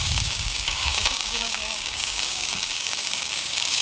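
Battered stone minari (water dropwort) sizzling steadily in oil on a hot flat griddle as it is spread out with tongs and a spatula to fry into a pancake, with a low rumble in the first second.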